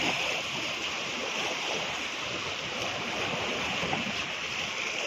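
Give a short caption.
Sea waves washing on the shore, a steady wash of noise with no distinct events.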